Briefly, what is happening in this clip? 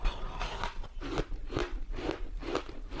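Close-miked biting, crunching and chewing of frozen passion-fruit ice: a dense, continuous run of sharp cracks and crunches as the hard ice pieces break between the teeth.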